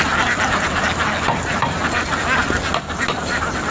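A large flock of laying ducks quacking all together as they crowd down a wire-mesh ramp off a duck transport boat. A few sharp knocks cut through the calls, twice near the middle and twice near the end.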